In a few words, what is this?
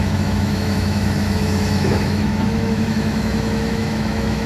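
excavator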